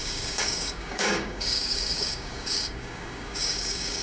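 One sharp click about a second in, from a hand working on parts in a lawn tractor's battery compartment. A faint high hiss comes and goes.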